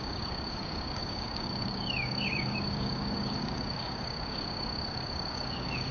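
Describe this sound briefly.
Outdoor insect chorus: a steady high-pitched drone.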